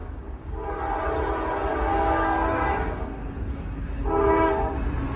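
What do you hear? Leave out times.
Norfolk Southern diesel freight locomotive's air horn sounding the grade-crossing signal.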